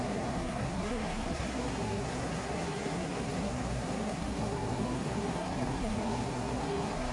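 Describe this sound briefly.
Automated TIG welding station with cold-wire feed running: a steady electrical hum under a hiss.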